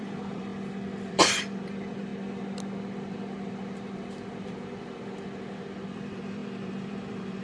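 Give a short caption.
Microwave oven running with a steady hum.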